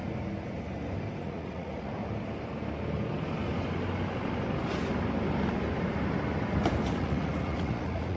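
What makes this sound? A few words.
baling press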